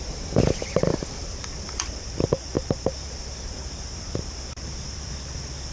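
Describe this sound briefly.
Handling noise from a spinning rod and reel being cast and retrieved.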